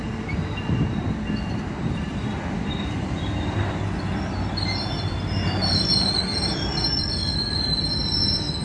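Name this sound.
commuter train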